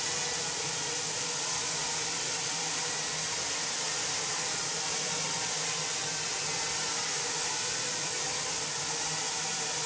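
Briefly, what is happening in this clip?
Six small quadcopter drones flying together, their propellers making a steady high whirring hiss with several overlapping motor hums.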